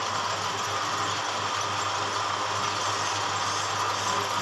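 Metal lathe running steadily, its chuck spinning a steel shaft, with an even mechanical hum.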